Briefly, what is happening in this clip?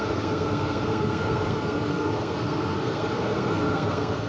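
Siemens/Matra VAL 208 rubber-tyred metro train running through a tunnel: a loud steady rolling noise with a whine of several held tones.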